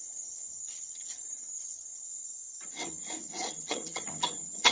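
Metal scraping and clicking as a hand grips and works a homemade mower driveshaft at its splined shaft and universal joint, starting about three seconds in, with two sharp clicks near the end. A cricket chirrs as one steady high tone underneath.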